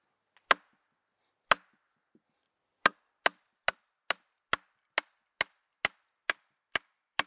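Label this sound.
hatchet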